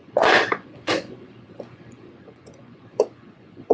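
Sharp plastic clicks and snaps as a pipette tip box lid is closed and a micropipette is handled. The loudest snap comes about half a second in, another about a second in, and two lighter clicks near the end.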